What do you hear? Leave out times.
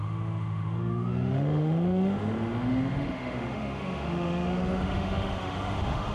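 Triumph Tiger motorcycle's three-cylinder engine running steadily at low revs.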